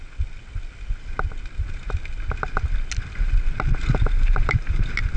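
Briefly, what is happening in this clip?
Mountain bike ridden fast down a dirt singletrack, picked up by a camera on the handlebars: a constant low rumble of tyres and wind on the microphone, with frequent sharp clicks and knocks as the bike rattles over roots and rocks.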